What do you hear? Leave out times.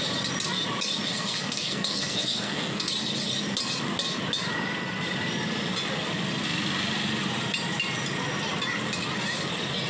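A long metal spatula scraping and clinking irregularly against a steel wok while meat pieces fry in oil, over a steady sizzling hiss.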